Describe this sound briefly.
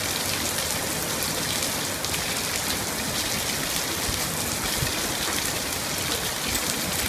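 Water from a garden hose splashing onto wet concrete: a steady hiss with scattered small ticks of drops.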